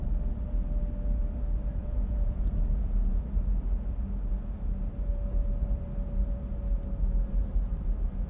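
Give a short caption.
Bus interior noise at speed: a steady low rumble of engine and road, with a faint whine that slowly drops in pitch as the bus slows from about 75 to 60 km/h.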